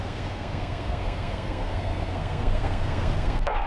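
Boat engines running on the water, mixed with surf and wind buffeting the microphone; the sound grows louder about two and a half seconds in.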